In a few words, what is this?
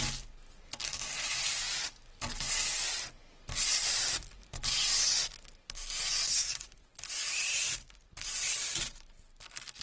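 charcoal on paper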